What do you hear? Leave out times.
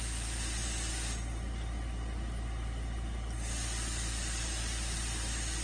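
Steady low hum with a constant hiss behind it, unchanging throughout.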